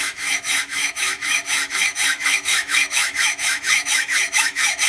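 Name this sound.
hacksaw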